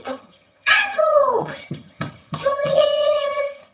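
A young child singing: a high note that slides down about a second in, then one long held note near the end.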